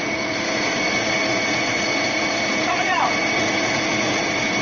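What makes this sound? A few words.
vacuum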